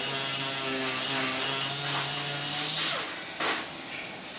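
MIG welding arc crackling over the steady hum of the welding machine, then cutting off about three seconds in as the weld is stopped. A single sharp knock follows shortly after.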